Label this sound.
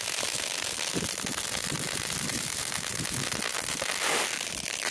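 firework fountain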